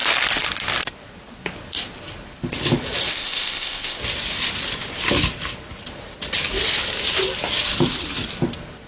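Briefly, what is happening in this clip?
A plastic sweet wrapper, a crisp packet, crisps and foil crumpled and crushed by hand in a dense run of crinkling crackles that imitate a crackling fire.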